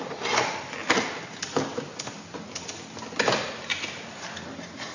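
Cardboard box being opened by hand: its flaps are pulled and folded open, giving a string of short, irregular scrapes and rustles.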